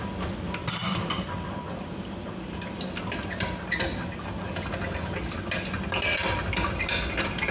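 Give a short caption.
A spoon stirring coffee in the glass upper bowl of a Bodum Pebo vacuum coffee maker, clinking against the glass in scattered taps.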